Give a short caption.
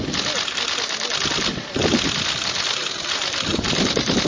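Many camera shutters clicking in rapid, overlapping bursts from a press pack, over low murmured voices.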